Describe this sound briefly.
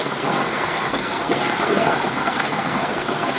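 Running water in an American beaver's pool as the beaver swims through it: a steady wash with small irregular surges.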